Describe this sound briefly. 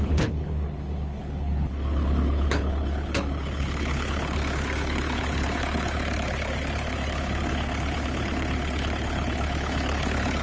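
Bobcat 331G mini excavator's diesel engine idling steadily.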